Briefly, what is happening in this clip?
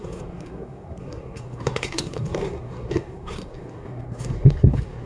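A pen writing on notebook paper, scratching in short bursts of strokes.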